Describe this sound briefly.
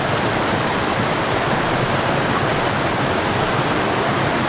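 Waterfall cascading over rock ledges: a steady, unbroken rush of pouring and splashing water.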